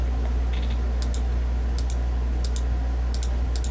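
A run of light clicks from computer controls, in close pairs about every half second to a second, over a steady low hum.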